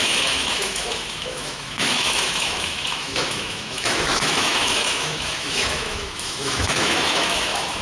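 Boxing gloves landing punches during sparring: four sharp hits roughly two seconds apart, each trailing off in a ringing echo.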